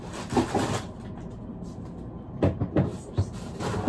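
Frozen food packages being handled in an open freezer: rustling bags and a few knocks, the loudest near the end.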